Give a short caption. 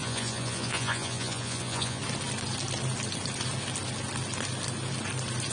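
Chicken livers sizzling in hot oil in a stainless steel wok: a steady frying hiss with scattered small pops and crackles, over a steady low hum.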